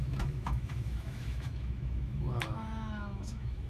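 Steady low rumble inside a moving cable car gondola, with a few light clicks. About two and a half seconds in comes a brief, drawn-out high-pitched cry of under a second that falls slightly.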